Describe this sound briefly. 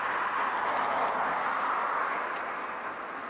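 A car passing on the road.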